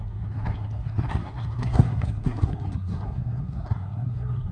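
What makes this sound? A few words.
horse hooves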